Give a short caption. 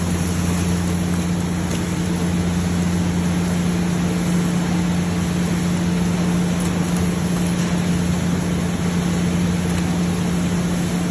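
Steady low hum and rumble of fish-processing plant machinery, with two constant low tones under a broad hiss.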